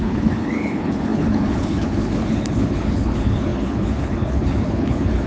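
A CAF Urbos 100 light rail tram standing at the stop gives a steady low hum and rumble.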